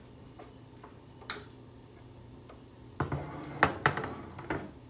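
A few light clicks, then a cluster of knocks and clatter about three seconds in as kitchen items are handled on a countertop.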